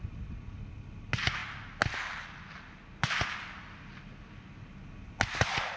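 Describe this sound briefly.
Rifle shots fired at feral hogs in quick strings.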